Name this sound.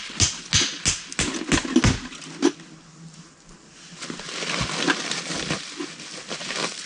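knocking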